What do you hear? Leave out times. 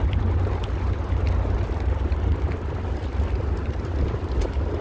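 Bicycle rolling along a paved path: steady low wind rumble on the microphone over tyre noise, with scattered clicks and rattles from the bike.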